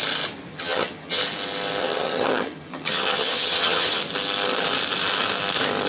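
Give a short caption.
High-voltage arc from a microwave oven transformer's roughly 2000-volt output burning into a microwave display circuit board: a crackling buzz.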